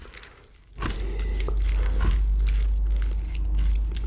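A metal spoon and fork tossing a wet papaya salad on a steel tray, close to the microphone. From about a second in there is wet squelching, with clicks and scrapes of the utensils over a low rumble.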